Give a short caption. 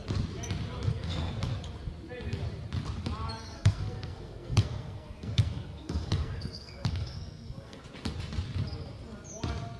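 Basketballs bouncing on a hardwood gym floor, irregular knocks and thuds echoing in a large gym during shooting practice, with short high sneaker squeaks.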